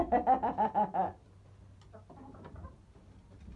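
Chicken squawking in a quick run of about seven short calls during the first second or so, then much quieter.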